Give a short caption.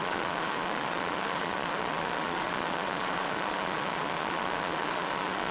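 Old Meadows circular sawmill running: the belt-driven drive and the large spinning blade make a loud, steady mechanical hum.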